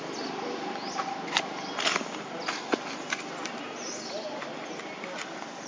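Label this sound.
ambience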